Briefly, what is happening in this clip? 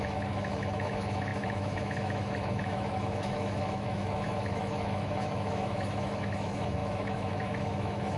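Samsung WW90J5456FW front-loading washing machine.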